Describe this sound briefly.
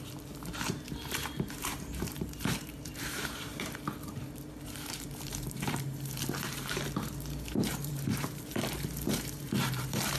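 A fork and spoon stirring thick sweet-potato and rice-flour dough in a plastic bowl.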